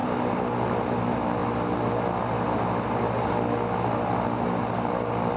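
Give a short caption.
The right-hand Shvetsov ASh-82T 14-cylinder radial engine of an Ilyushin Il-14 running steadily with its propeller turning, in a ground run-up to check the mixture regulator.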